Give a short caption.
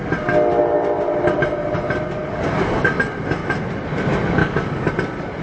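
NJ Transit commuter train of multilevel coaches passing close by, growing louder as it approaches.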